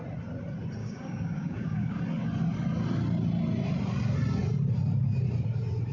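Traffic noise from a motor vehicle passing close by on the road, its low engine rumble growing louder through the middle and easing near the end.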